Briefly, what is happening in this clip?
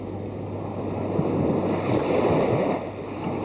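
Small surf washing in shallow sea water, with wind on the camcorder microphone, over a steady low hum.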